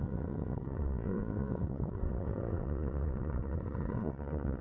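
Small two-stroke Yamaha PW50 dirt bike engines running at speed along a trail, heard from a helmet-mounted camera with wind rumbling heavily on the microphone.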